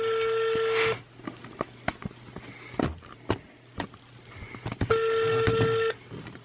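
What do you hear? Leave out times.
Ringback tone from a mobile phone on speakerphone while an outgoing call rings.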